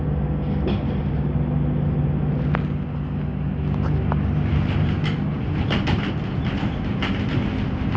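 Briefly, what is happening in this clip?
Inside a ZiU-682G trolleybus on the move: a steady electrical hum from its traction drive, with a whine rising in pitch as it gathers speed.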